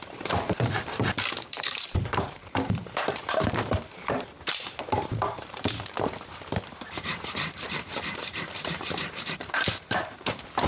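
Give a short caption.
Wet dead branches being snapped by hand and the broken sticks tossed onto a pile: many sharp cracks, snaps and wooden thunks, over a steady hiss of rain.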